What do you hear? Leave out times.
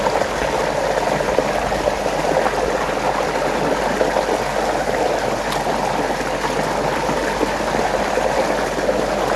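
Water churning steadily in a whirlpool, a continuous rushing, gurgling flow.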